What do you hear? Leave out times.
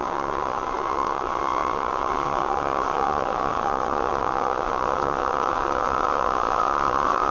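Cabin noise of a Docklands Light Railway B07 Stock train under way.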